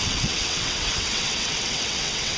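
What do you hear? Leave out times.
Belanger Saber SL2 automatic car wash running, a steady rushing hiss filling the bay.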